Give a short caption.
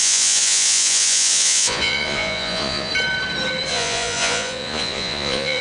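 Steam locomotive and freight cars backing slowly through the curve of a wye.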